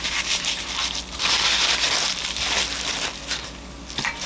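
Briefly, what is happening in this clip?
Kitchen handling sounds.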